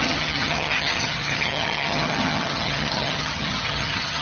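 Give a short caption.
Steady rain falling on a wet concrete driveway and its puddles, an even patter of a downpour.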